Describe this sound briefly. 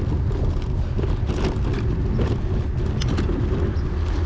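Wind rumbling on the microphone while a race bicycle is ridden at speed, the bike rattling with frequent small clicks and knocks.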